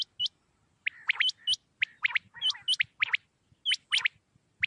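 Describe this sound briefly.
Common quail calling: short, sharp notes that drop quickly in pitch, in quick clusters of two or three.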